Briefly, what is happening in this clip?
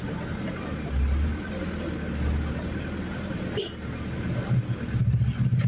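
Vehicle engine running as it drives slowly over a rutted dirt road, heard from inside the cab, with a steady low rumble.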